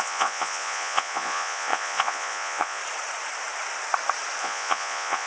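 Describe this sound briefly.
Rushing water of a shallow, rocky stream riffle.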